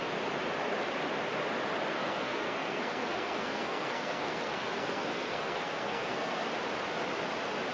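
Steady rush of water pouring over and below a dam spillway.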